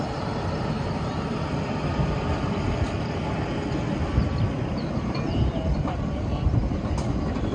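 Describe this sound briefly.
Heavy truck running and rolling past on grass, a steady low engine and tyre rumble.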